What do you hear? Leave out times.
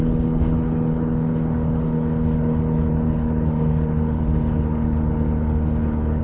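BMW R1250RS boxer-twin engine running steadily under way, heard through a seat bag with little wind noise.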